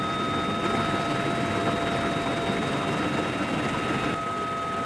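Cabin noise of a UH-1Y Venom helicopter in flight with the side door open: a steady rush of rotor and wind noise with constant high whining tones from its twin turboshaft engines and transmission.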